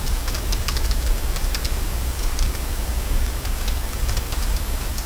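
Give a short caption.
Typing on a computer keyboard: runs of light key clicks, over a steady low hum.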